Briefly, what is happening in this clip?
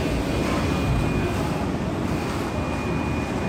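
Steady roar of industrial plant machinery and air movement, with a thin, steady high whine on top.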